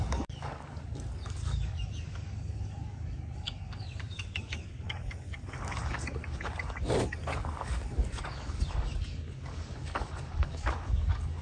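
Cattle hooves stepping on dry dirt: scattered scuffs and knocks, the loudest about seven seconds in, over a steady low rumble.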